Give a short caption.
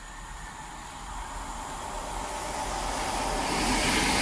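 Freight train of two Class 60 diesel locomotives, top and tail, with loaded biomass hopper wagons, passing close by at speed.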